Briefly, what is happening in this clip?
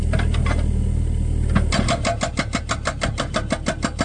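A motor runs steadily with a low hum, broken by a few sharp knocks.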